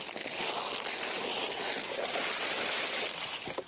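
Continuous rustling of a plastic trash bag as debris is pushed into it, a steady rushing noise that stops suddenly near the end.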